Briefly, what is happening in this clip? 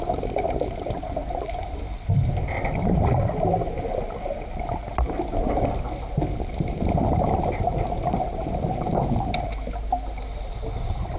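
Muffled underwater sound picked up by a camera inside a submerged dive cage: a steady wash of moving water, with a few sharp knocks.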